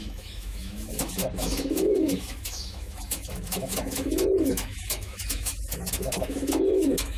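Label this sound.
pigeon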